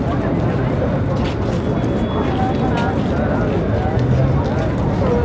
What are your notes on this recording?
international crowd waiting at the lifts of the tower. traffic passing bye. international cityscapes - topographic field recordings and social ambiences